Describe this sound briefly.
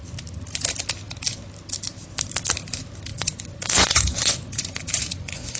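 Foil trading-card pack wrapper being torn open and crinkled, with the cards inside being handled.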